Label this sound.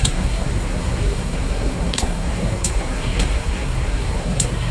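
computer keyboard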